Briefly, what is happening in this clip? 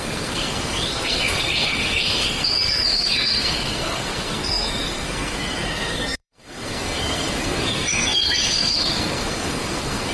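Steady rush of a small waterfall splashing into a rock pool, with birds chirping in short calls over it throughout.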